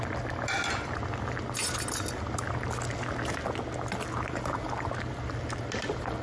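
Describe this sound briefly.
Balbacua stew bubbling in an enamelled cast-iron pot over a steady low hum, with irregular sharp clicks of a utensil against the pot as green onions and chilies are stirred in.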